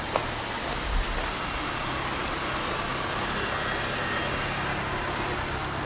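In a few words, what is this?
car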